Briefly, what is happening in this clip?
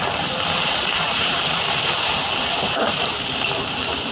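Sliced onions sizzling and crackling in hot oil in an iron kadai.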